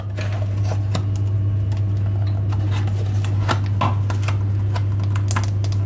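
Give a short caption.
A metal screwdriver prying at a plastic headlamp lens and housing: irregular sharp clicks and scrapes as the lens is worked free of its softened bitumen rubber glue. A steady low hum runs underneath.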